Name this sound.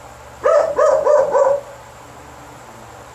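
dog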